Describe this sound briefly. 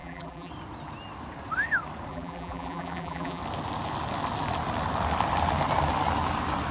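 Road traffic on a cobblestone street.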